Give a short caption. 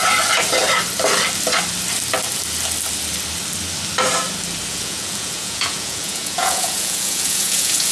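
A metal spoon clicks and scrapes against a frying pan over a faint sizzle of oil, a few sharp knocks.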